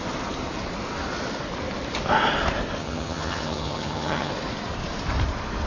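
Steady outdoor rush of wind and water noise, with a brief louder sound about two and a half seconds in and a few short knocks near the end.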